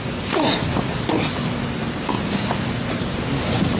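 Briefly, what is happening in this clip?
Tennis ball struck by rackets in a rally on a grass court.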